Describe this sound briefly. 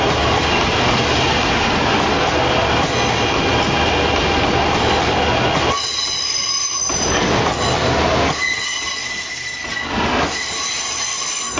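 CRH2C high-speed train arriving.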